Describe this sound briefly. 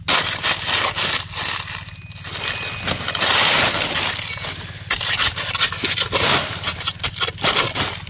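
Metal digging blade scraping and chipping into a dry, crumbly clay bank, with irregular sharp scrapes and knocks and loosened clods crumbling down.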